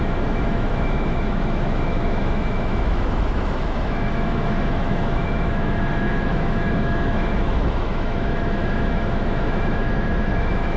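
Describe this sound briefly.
U.S. Coast Guard helicopter in flight, heard from inside the cabin: a steady, loud rumble of engine and rotor with a constant high whine running through it.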